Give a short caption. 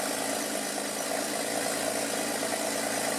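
A 2011 Porsche Cayman S's 3.4-litre flat-six, idling steadily on a cold start, heard at the twin tailpipes of its stock exhaust (no sport exhaust).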